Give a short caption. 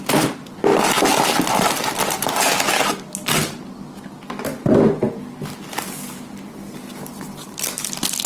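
Cellophane shrink-wrap crinkling and tearing as it comes off a box of trading cards, with paper packs and card stock being handled.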